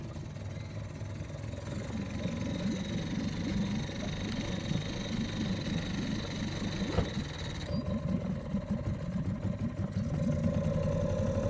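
Small Mercury outboard motor on an inflatable dinghy running steadily as the dinghy gets under way, growing louder about seven and a half seconds in and again near the end.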